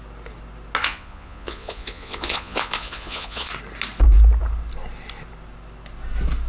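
Scattered clicks and crinkling of packaging being handled, with a dull thump about halfway through and low handling rumbles near the end.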